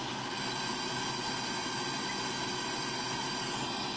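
Steady background hiss with faint even tones and no distinct events.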